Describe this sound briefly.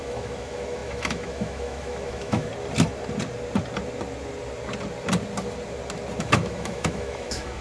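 Epson L6170 inkjet printer starting a test print.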